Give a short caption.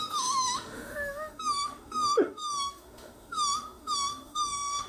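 Air let out through the stretched neck of an inflated rubber balloon, squealing: one long wavering squeal.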